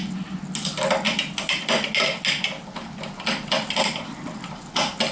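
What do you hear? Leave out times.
Small screwdriver turning the little screws of a focuser mounting plate into a metal telescope base: a run of light metallic clicks and ticks.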